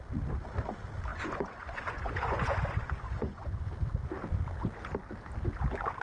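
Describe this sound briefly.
Wind buffeting the microphone and water slapping a small boat's hull.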